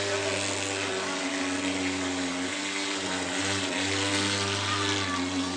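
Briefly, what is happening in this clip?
Portable thermal fogging machine running with a loud, steady drone while it blows out insecticide fog, its pitch shifting slightly a couple of times.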